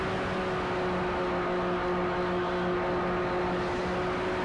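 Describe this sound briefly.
Motors of a radio-controlled model Partenavia heard from its onboard camera: a steady, loud drone with a faint dip in pitch early on, under heavy wind rush.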